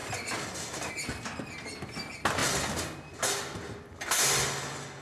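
Steel cattle squeeze chute rattling and clanging as its gates and lever are worked by hand. Three sharp metal bangs come about a second apart in the second half, the last the loudest and ringing on briefly.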